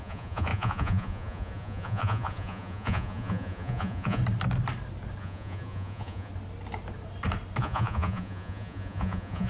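Computer keyboard typing in short bursts of keystrokes with pauses between them, over a low steady hum.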